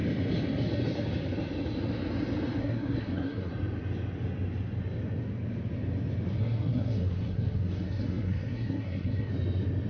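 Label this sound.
freight train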